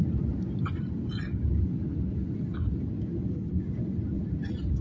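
Airliner cabin noise in flight: a loud, steady low rumble of the jet engines and airflow heard from a window seat.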